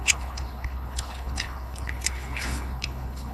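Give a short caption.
A dozen or so sharp, irregular little clicks and taps from a small die-cast toy car being handled and turned in the fingers: a Corgi ambulance, its metal body and plastic parts knocking against fingernails.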